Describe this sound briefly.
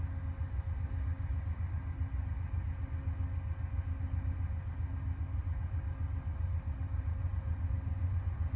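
Diesel freight locomotives running steadily: a deep, continuous rumble with a faint regular throb and a few steady tones above it.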